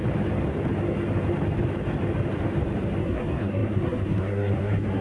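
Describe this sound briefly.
Small motorcycle engine running under way, heard from the rider's seat.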